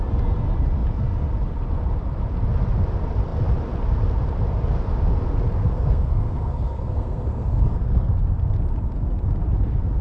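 Steady wind rumble buffeting an action camera's microphone as the camera moves along a street.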